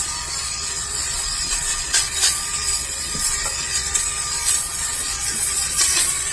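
Dafko battery-powered lint remover (fabric shaver) running steadily with a small-motor hum as it is pressed over a fabric cushion cover, shaving off lint and pills, with three short clicks along the way.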